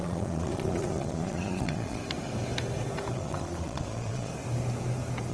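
A motor vehicle's engine running, a steady low hum, with faint scattered ticks above it.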